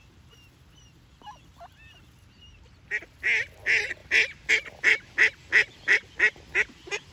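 Mallard hen giving a rapid run of about a dozen loud quacks, roughly three a second, starting about three seconds in.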